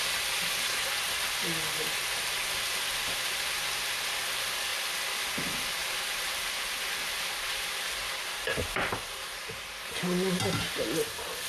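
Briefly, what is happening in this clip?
Octopus and vegetables sizzling in a frying pan as they are stir-fried.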